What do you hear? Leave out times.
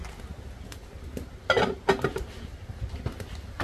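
A few sharp clicks and knocks.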